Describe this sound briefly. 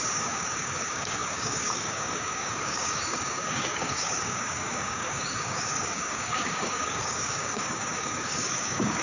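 Insect chorus.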